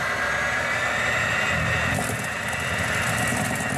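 Electric hand mixer running steadily with a high motor whine, its beaters creaming chunks of butter with sugar in a stainless steel bowl.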